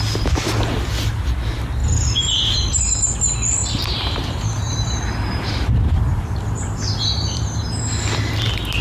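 Small birds chirping in short bursts in two clusters, over a steady low hum, with a brief low thump about five and a half seconds in.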